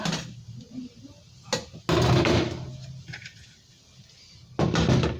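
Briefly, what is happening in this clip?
Metal spoon and nonstick frying pan clattering and scraping: a handful of separate knocks.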